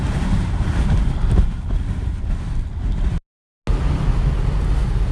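Low, steady rumble of off-road trucks driving on snow, mixed with wind buffeting the phone microphone. The sound cuts out for a moment about three and a half seconds in, then the rumble goes on, heard from inside a vehicle cabin.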